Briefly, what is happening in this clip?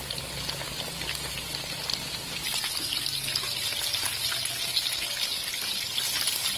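Breaded chicken legs deep-frying in a wok of hot oil: a steady, dense sizzle full of fine crackles and bubbling.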